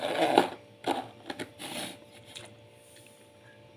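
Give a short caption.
A person eating rice and chicken with a spoon: irregular short clicks and scrapes of the spoon against the plate mixed with chewing.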